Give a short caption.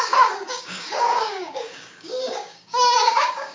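A young child laughing and squealing in high-pitched bursts, some falling in pitch and some pulsing.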